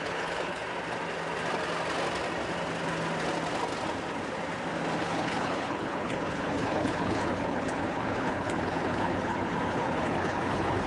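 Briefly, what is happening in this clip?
English Electric Class 37 diesel locomotive D6729 running as it draws up close, its V12 engine growing steadily louder.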